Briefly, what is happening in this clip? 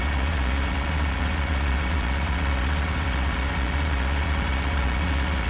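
Massey Ferguson 274 4x4 diesel tractor engine idling steadily.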